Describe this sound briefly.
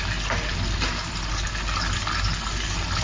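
Chicken thighs and legs sizzling steadily as they pan-fry to brown in a non-stick frying pan, with a few light clicks of a spoon against the pan.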